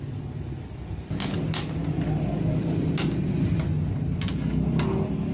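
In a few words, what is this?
amplifier chassis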